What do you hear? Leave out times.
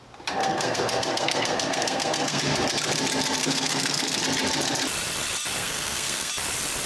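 Roughing gouge cutting bark and green wood off a log spinning on a wood lathe.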